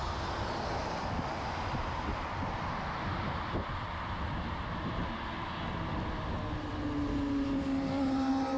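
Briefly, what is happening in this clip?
Continuous rumble and wind noise from an electric scooter ride.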